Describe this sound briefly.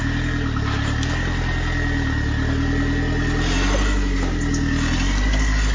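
Rock-crawling buggy engines working under load, revving up and falling back again and again as the rigs climb a rock ledge. A steady high whine sits over the engine for much of the time, with scattered knocks.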